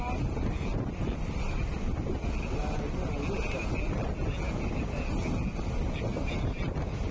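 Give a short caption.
Wind rushing over the microphone at the open window of a moving EMU suburban electric train, over the train's steady running noise on the track. A wavering high-pitched whine comes and goes through it, with an occasional knock.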